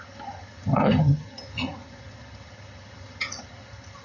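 A few sparse, light clicks from working a computer's mouse or keys, around one spoken "okay".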